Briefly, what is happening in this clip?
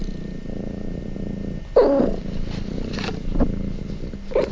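Domestic cat purring steadily.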